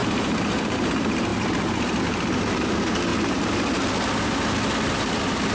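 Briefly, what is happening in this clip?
Belarus 250 (T-25) tractor's two-cylinder air-cooled diesel engine running steadily and loud at working throttle, driving a PTO mower.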